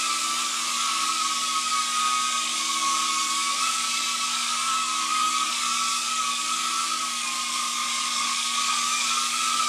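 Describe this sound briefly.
Tiny whoop micro quadcopter's motors and propellers buzzing with a high whine in flight, the pitch wavering up and down as it manoeuvres.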